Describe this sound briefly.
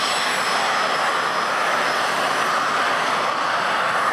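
Two BAC Jet Provost T.5 trainers' Viper turbojets running on the ground, a loud, steady jet noise with a high-pitched whine over it.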